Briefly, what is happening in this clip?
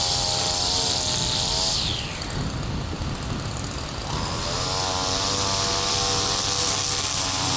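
Stihl petrol line trimmer running at high revs, cutting grass.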